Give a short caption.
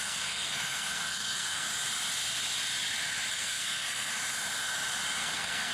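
Saab 37 Viggen's Volvo RM8 turbofan running at taxi power as the jet rolls past, a steady jet whine with faint high tones held over it.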